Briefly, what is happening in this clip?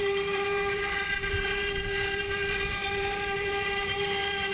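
CNC router spindle running at high speed, a steady pitched whine with a low rumble underneath as the bit engraves glass.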